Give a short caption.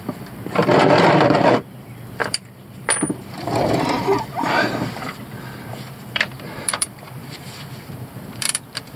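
Ratchet and metal hand tools clicking and clinking at the truck's front differential.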